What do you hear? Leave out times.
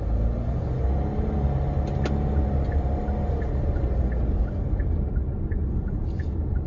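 Car driving on city streets: a steady low rumble of engine and tyre noise.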